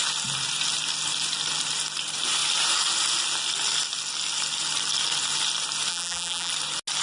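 Sliced onions sizzling steadily in hot oil in a kadai, just after being added. The sound cuts out for an instant near the end.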